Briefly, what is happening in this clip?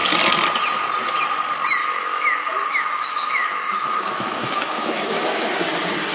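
OO gauge model trains running on the layout: a steady high motor whine with wheels rattling over the track.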